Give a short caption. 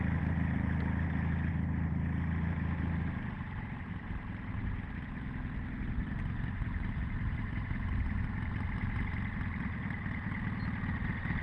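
Valach VM120 B2-4T four-stroke twin engine of a 40%-scale Bö 209 Monsun model plane running at low throttle as the plane taxis on grass.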